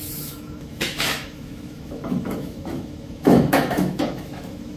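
Aerosol spray can of weld-through primer hissing, cutting off under half a second in. It is followed by a series of knocks and clunks of parts being handled, the loudest about halfway through.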